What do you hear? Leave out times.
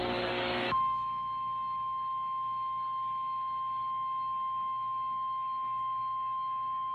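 Emergency Alert System attention signal for a Severe Thunderstorm Warning, relayed on TV.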